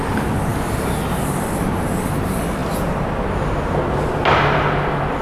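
Steady background room noise with a faint hum, broken by a single sharp knock a little over four seconds in that dies away within about half a second.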